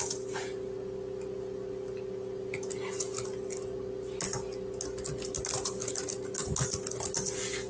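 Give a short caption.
Typing on a computer keyboard in two bursts of quick key clicks.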